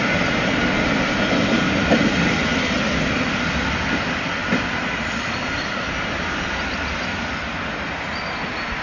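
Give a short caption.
EN57 electric multiple unit departing and moving away.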